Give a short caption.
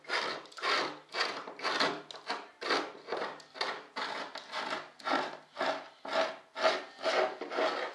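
Hand sanding along the edge of a freshly molded wing.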